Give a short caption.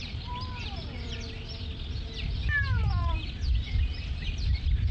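Cats yowling in a fight standoff: a few drawn-out yowls that slide down in pitch.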